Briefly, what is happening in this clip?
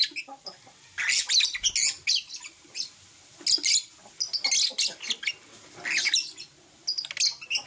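Lovebirds chirping and chattering in shrill, rapid bursts.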